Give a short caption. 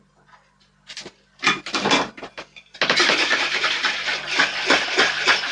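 Liquid pouring and splashing in the kitchen in several bursts.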